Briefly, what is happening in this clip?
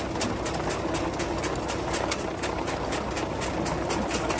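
Tractor-drawn potato harvester running, its rod-link web conveyors and rollers rattling and clicking without a break as they carry potatoes and soil, over the steady drone of the John Deere 5045 tractor's three-cylinder diesel engine.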